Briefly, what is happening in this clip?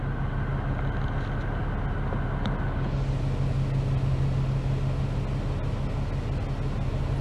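Double-decker diesel bus idling while stopped, heard from inside the upper deck as a steady low engine hum.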